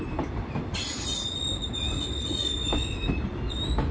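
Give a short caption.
Shosholoza Meyl passenger coaches rolling past at close range, a rumble with scattered clicks of wheels over the rails.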